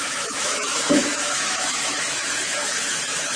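Steady hiss of background noise through the microphone, with one brief, short low sound about a second in.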